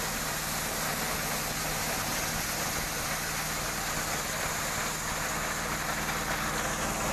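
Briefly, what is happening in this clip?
Engine-driven corn sheller running steadily under load as cobs are fed into its hopper: the engine runs under the continuous noisy rattle and rush of kernels being stripped from the cobs and thrown out.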